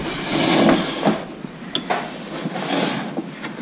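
A flat-screen TV being shifted across a workbench by hand: soft scraping and rubbing that swells and fades twice, with a couple of light knocks.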